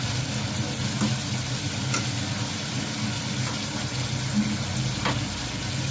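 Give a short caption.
Beef masala sizzling in oil in a steel pot over a gas burner, while a metal spoon stirs and clinks against steel pots.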